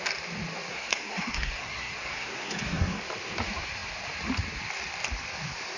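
Scattered light clicks and taps from hands handling small plastic parts, a bag of screws and cable connectors, over a steady background hiss.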